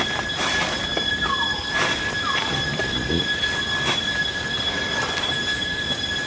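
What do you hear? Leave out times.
Steady, high-pitched two-tone drone of forest insects, with a few short falling calls over it.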